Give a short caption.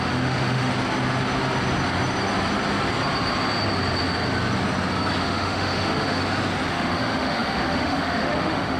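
Heavy diesel engines of an excavator and a dump truck running during loading, a steady loud drone whose low engine note shifts in pitch several times as the machine works.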